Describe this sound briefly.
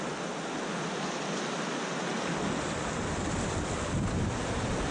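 Class III whitewater rapid rushing and churning steadily around a raft.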